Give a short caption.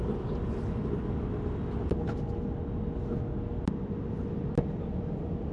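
Airliner cabin noise in flight: a steady low rumble of engines and airflow with a faint steady hum. A few light clicks and taps sound over it.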